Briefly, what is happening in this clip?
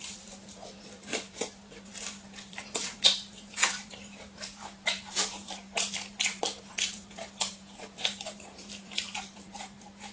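Close-miked biting and chewing of sauce-glazed fried chicken: wet, sticky mouth clicks and smacks at an irregular pace, a few much louder than the rest. A steady low hum runs underneath.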